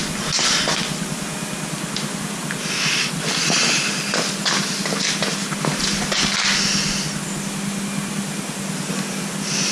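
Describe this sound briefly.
Handling noise from a handheld camera: scattered clicks and light knocks.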